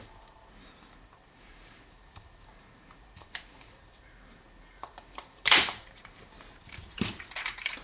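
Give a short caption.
Scattered small clicks of screwdriver bits being handled and pushed back into the bit magazine in the handle of a Wera Kraftform Kompakt ratcheting screwdriver.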